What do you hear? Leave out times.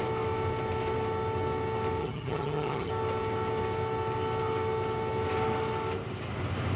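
Diesel locomotive's horn blowing close by over the steady rumble of the running train.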